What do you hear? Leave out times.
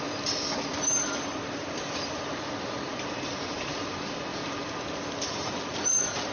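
Automatic kitchen towel roll packing machine running with a steady mechanical hum.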